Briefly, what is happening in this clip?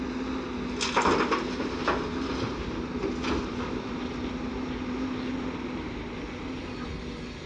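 JCB tracked excavator's diesel engine running steadily under load as it digs and loads rock and soil into a dump truck.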